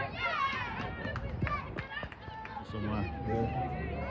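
Women footballers shouting calls to each other across the pitch during open play, high-pitched and overlapping, with a few sharp knocks in between.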